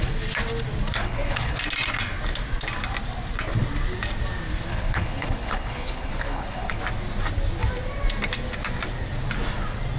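Small metal clinks and clicks from a brake caliper piston compressor tool and its washer being handled and fitted against a brake caliper, with a quick flurry of clinks about one and a half seconds in.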